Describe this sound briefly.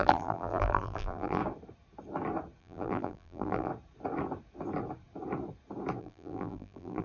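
Ball rolling round a plastic circuit-track cat toy: a burst of rattling as the cat bats it.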